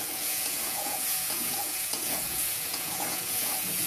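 Prawns in a thick coconut and spice masala frying and sizzling in a metal kadai, a spatula stirring and scraping through the paste with small scattered clicks.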